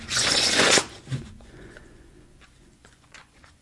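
Tarot cards being shuffled by hand: a loud rustling burst of cards in the first second, then softer card rustles and light taps that fade away.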